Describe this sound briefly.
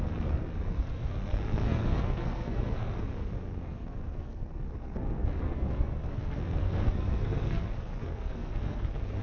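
Onboard sound of an E-flite Apprentice electric RC airplane in flight: wind rushing over the small camera's microphone, mixed with the drone of the plane's motor and propeller.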